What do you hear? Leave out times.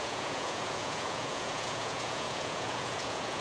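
Heavy hail and rain pelting a road and parked cars, a dense, steady noise.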